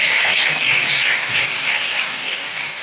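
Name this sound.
applause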